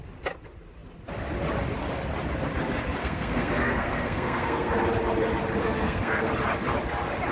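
Outdoor street ambience: a steady wash of passing traffic with indistinct voices, which comes in abruptly about a second in after a quieter stretch.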